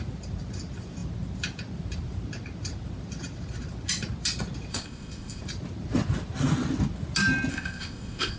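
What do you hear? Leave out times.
Scattered light clicks and taps of small hard objects being handled, irregular rather than rhythmic.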